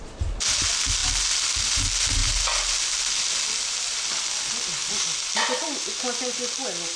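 Sliced bell peppers and onions sautéing in a skillet: a steady sizzling hiss that starts abruptly about half a second in, with dull knocks during the first few seconds.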